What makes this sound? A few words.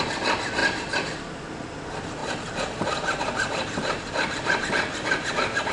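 jeweller's saw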